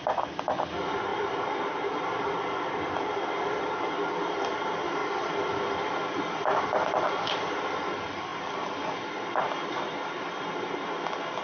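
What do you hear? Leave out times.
Sharp taps of a glue marker's tip dabbed against a stretched canvas, some single and some in quick runs of several taps.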